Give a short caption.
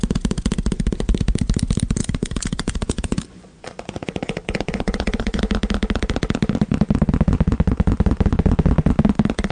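Fast fingertip tapping on a pad of post-it notes, close to the microphone.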